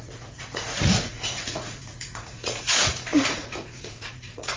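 Foil trading-card booster pack being torn open and handled, with rustling and a sharp crinkling rip about three seconds in. A low thump comes about a second in.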